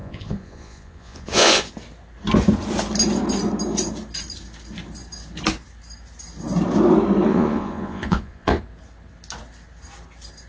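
Wooden oak drawers and a cabinet door being pulled open and pushed shut, sliding and knocking several times, with the two loudest knocks close together near the start.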